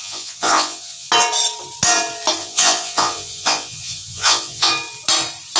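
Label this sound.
spatula stirring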